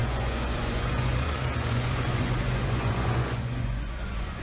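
Tractor-type engine running with a deep, steady hum. A rougher, higher layer over it drops away about three and a half seconds in, leaving a smoother idle.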